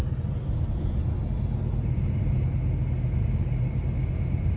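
Steady low rumble of a car driving at highway speed, heard from inside the cabin: road and engine noise.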